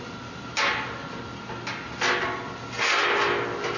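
Four sharp metal clanks against the steel firebox and propane-tank cook chamber, each ringing on briefly through the hollow steel. The third, about three seconds in, is the loudest and rings longest.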